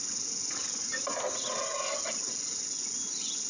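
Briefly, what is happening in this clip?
Insects chirring in a steady, high, even drone.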